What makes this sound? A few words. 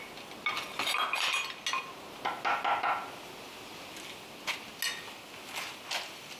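metal tongs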